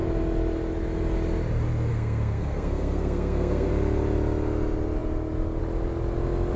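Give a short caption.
Suzuki Gladius 400's V-twin engine running at a steady cruise, heard from on board the motorcycle with wind rush on the microphone.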